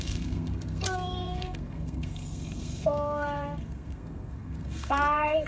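A child's voice making three drawn-out vocal sounds at a steady pitch, about two seconds apart, over a low steady background rumble.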